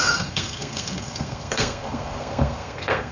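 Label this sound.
water tap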